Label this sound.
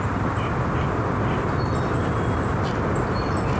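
birds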